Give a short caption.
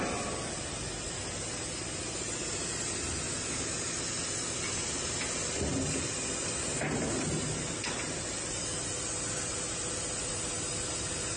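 Steady hiss of an automatic paint-bucket filling and palletizing machine at work.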